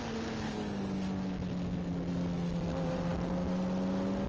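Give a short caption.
Suzuki GSX-R1000 inline-four motorcycle engine at track speed, heard from onboard.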